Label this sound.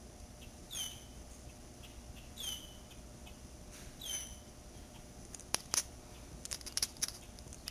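bird and cat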